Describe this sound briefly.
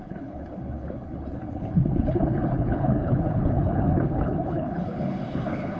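Underwater sound of a scuba diver's regulator breathing.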